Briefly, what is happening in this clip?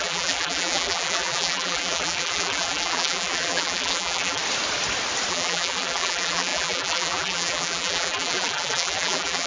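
Steady rain, a dense even hiss of falling drops with fine individual splashes, holding at the same strength throughout.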